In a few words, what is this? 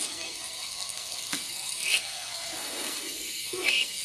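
animal call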